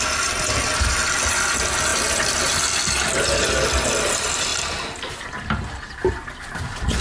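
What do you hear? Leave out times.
Water rushing into a toilet tank through a newly installed fill valve as the tank refills, with a few light clicks from the valve being handled.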